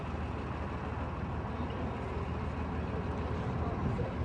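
A steady low mechanical hum under constant outdoor background noise, with no breaks or sudden sounds.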